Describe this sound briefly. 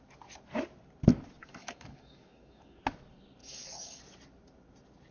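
Plastic laptop being handled on a tabletop.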